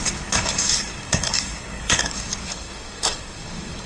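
Steel garden spade (kassi) blade chopping into dry, clumpy earth: five sharp strikes about a second apart.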